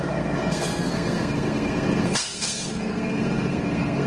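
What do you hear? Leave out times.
A freight train rolling past with a steady rumble of wheels and cars, along with the diesel engine of a Kansas City Southern GE locomotive working as a distributed-power unit.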